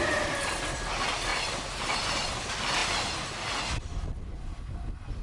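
JR Freight EF510 electric locomotive passing close at speed, its wheels clattering on the rails under a loud rush of noise. The rush cuts off suddenly about three and a half seconds in, leaving a low rumble, and a level crossing bell is heard ringing again near the end.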